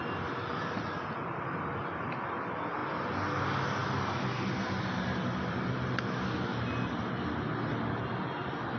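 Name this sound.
traffic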